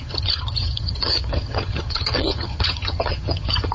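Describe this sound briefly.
Close-miked eating of spicy noodle soup: noodles slurped from chopsticks and mouthfuls chewed, in an irregular run of short, loud mouth noises.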